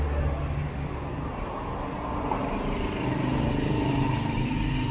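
City street traffic: motor vehicle engines running with a steady low hum.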